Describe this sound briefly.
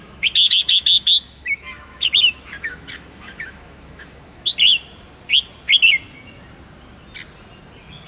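Red-whiskered bulbul singing.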